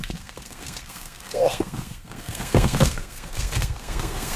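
A heavy cardboard box being opened and handled, with irregular knocks, thuds and rustling.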